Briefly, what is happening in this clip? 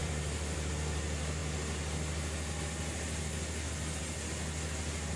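Large band sawmill running steadily as its blade saws lengthwise through a suar (rain tree) log, an even machine drone with a regular low pulse.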